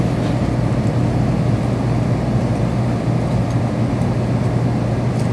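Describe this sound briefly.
Steady running noise of a Kyushu Shinkansen train heard inside the passenger cabin as it pulls into Shin-Tosu station to stop: a low, even hum over rumble.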